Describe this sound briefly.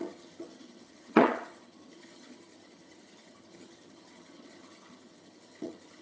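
Bamboo matcha whisk swishing and scraping in a ceramic bowl as matcha is whisked in a zigzag to a froth: a faint steady scratching, with a few short sharp knocks.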